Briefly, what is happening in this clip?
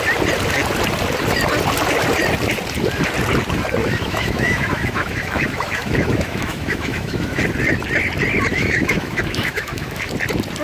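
Ducks calling in short runs of quick, repeated calls, over a steady low rumble.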